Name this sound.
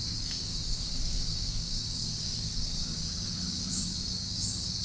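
wheat threshing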